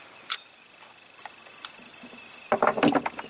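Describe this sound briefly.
Insects chirping steadily in high, thin tones, with scattered sharp clicks.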